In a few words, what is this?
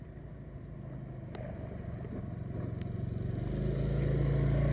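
engine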